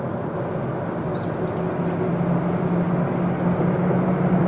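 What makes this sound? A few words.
diesel train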